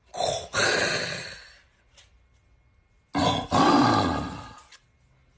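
A man roaring into an empty cardboard paper-towel tube, twice, about three seconds apart. Each roar starts with a short blast that breaks off, then a longer one that fades out.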